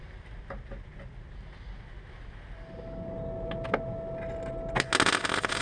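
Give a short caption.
Light metal clicks and knocks as a steel reinforcing bracket is set into a car's boot floor.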